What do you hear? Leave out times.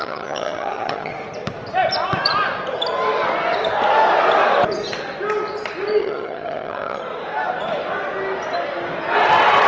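Basketball game sound in a gymnasium: indistinct crowd and player voices with a ball bouncing on the hardwood floor and scattered short knocks.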